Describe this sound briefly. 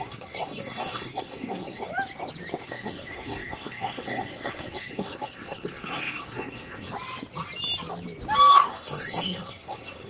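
Chickens clucking.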